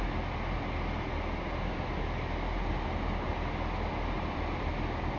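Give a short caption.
Chevrolet Camaro ZL1's supercharged LSA V8 idling steadily, with a deep exhaust note.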